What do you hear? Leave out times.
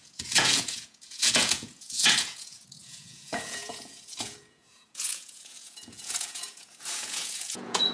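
Plastic bag crinkling as a cabbage is pulled out of it.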